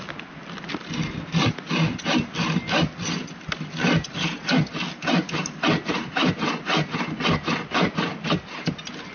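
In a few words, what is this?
saw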